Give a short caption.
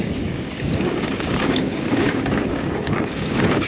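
Mountain bike riding fast down a dirt trail: continuous tyre and drivetrain noise with frequent knocks and rattles over bumps.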